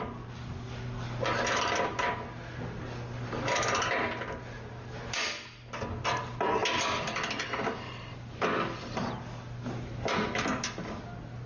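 A torque wrench tightening bolts in steel brackets: short bursts of ratcheting and sharp clicks at uneven intervals as the hardware is torqued to spec. A steady low hum runs underneath.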